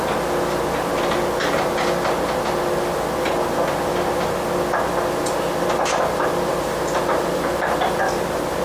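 Scattered light clicks and taps at irregular intervals over a steady hum.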